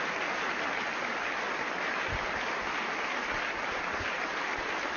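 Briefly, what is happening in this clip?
Crowd applauding steadily, a continuous even clapping.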